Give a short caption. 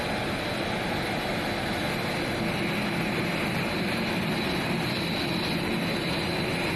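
Industrial TPE extrusion line running: a steady machinery drone from the large electric drive motor, gearbox and extruder, with a constant high whine.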